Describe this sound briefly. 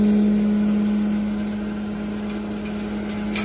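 A 7.5 hp cattle feed grinder with a blower-cyclone running with a steady hum while dry chopped plant material is fed into its hopper from a sack.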